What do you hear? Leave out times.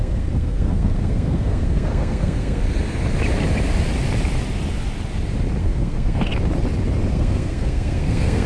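Rough Sea of Azov surf breaking and washing up a sandy shore, with strong wind buffeting the microphone in a constant low rumble.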